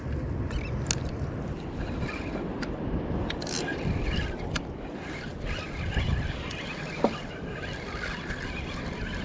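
Steady low wind rumble over open water, with a few light clicks and taps from handling a fishing rod while jigging a sabiki rig.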